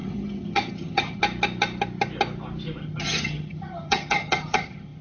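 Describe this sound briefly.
Steel trowel tapping hollow clay bricks to bed them into the mortar.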